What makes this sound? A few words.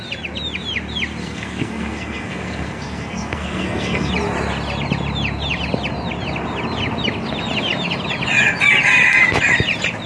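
rooster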